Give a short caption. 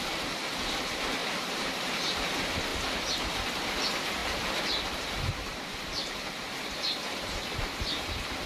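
Steady rain falling into a shallow puddle on grass and gravel, a dense even patter.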